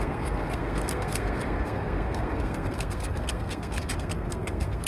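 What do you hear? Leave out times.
A cat licking and chewing a puree treat off a metal feeding tray close by.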